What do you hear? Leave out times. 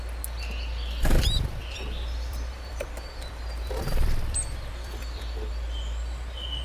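Small songbirds chirping and calling in short, repeated notes, with faint clicks of sunflower seeds being cracked, over a steady low rumble.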